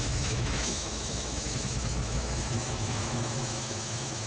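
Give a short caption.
Pressure washer spraying water in a steady hiss, with the drone of its engine running underneath.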